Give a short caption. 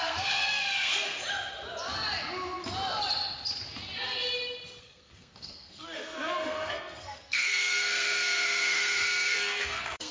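Basketball being dribbled and bounced on a gym floor during play, with voices around it, echoing in a large gymnasium.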